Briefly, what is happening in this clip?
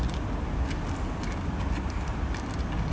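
Quick, irregular little clicks and squeaks of hand work at the base of a gear lever: a screwdriver and plastic trim being worked around the shifter, over a steady low rumble.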